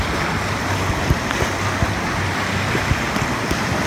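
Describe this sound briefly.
Wave pool surf: shallow water washing and splashing up a sloped beach entry in a steady, continuous rush.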